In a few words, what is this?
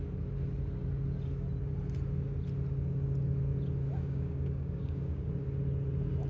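ship engine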